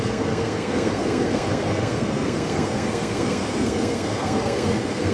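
Tokyo Metro 8000 series electric train running past a station platform: a steady, loud running noise of its wheels on the rails and its underfloor equipment.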